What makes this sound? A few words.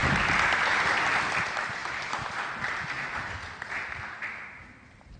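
applause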